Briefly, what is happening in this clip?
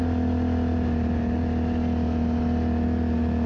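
ATV engine running under way at a steady pace.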